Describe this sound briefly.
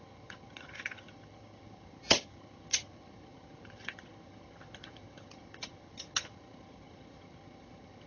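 Metal mechanism of a Marushin Taurus Raging Bull gas revolver clicking as it is handled and its hammer cocked.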